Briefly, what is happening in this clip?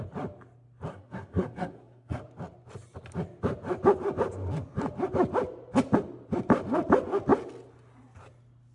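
Handsaw cutting a half-lap joint in wooden framing lumber.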